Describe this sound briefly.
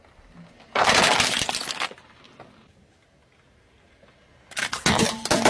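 A car tyre rolling over and crushing a green plastic Hulk face mask, which cracks and crunches in two bursts of crackling.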